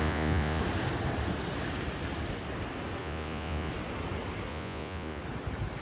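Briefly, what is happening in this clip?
Sea surf breaking over shore rocks.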